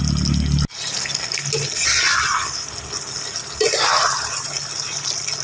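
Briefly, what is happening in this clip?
Onion-tomato masala sizzling in a metal kadai while a flat spatula stirs it, with many short repeated scrapes over a steady sizzle.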